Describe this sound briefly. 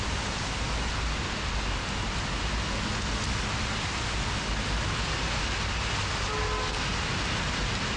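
Steady hiss of heavy rain on a wet city street, with rain striking the camera.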